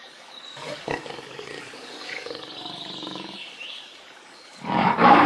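A big cat growling low, then a loud roar about four and a half seconds in.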